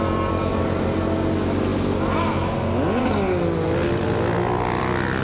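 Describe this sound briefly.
Honda CG 160-series motorcycle's single-cylinder engine running at road speed.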